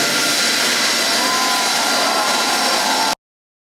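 Jet engines of NASA's Boeing 747 Shuttle Carrier Aircraft running: a loud, steady rush with a faint high whine, cutting off suddenly a little over three seconds in.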